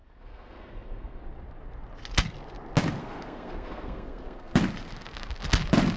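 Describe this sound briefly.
Italian cylindrical aerial firework shells launching from mortars and bursting in a string of sharp bangs.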